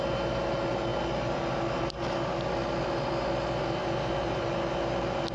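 Steady machine hum with a constant whooshing noise beneath it, and two sharp clicks, one about two seconds in and one near the end.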